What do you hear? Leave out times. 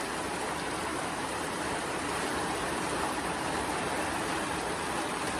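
Heavy tropical rain pouring down steadily, splashing on wet wooden veranda boards.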